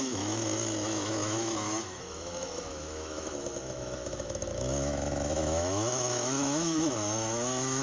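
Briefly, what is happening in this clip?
Dirt bike engine running under way.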